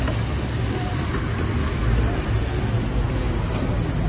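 Steady low rumble of street traffic with an even hiss over it.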